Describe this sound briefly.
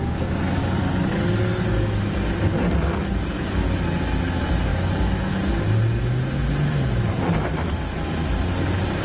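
Engine of a 4x4 pickup truck revving up and down as it struggles through deep mud, the pitch rising and falling several times.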